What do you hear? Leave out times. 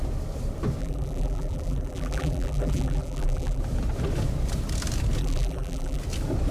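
Pickup truck driving on a rough dirt track, heard from inside the cab: a steady low rumble of engine and tyres, with scattered knocks and rattles.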